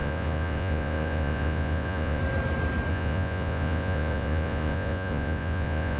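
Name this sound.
diesel locomotive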